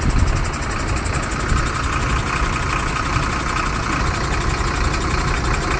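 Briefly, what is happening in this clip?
Mercedes-Benz coach's diesel engine idling steadily.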